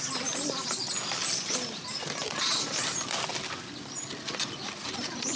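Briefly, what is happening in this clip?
Leafy foliage rustling as Bengal arum (kharkol) leaf stalks are picked by hand, with several sharp clicks of stalks snapping.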